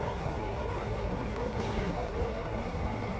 Recording of a train ride made from the inside with the recorded placed directly on the train floor.
Recorded with UNI mics of Tascam DR100mk3
województwo śląskie, Polska, June 2021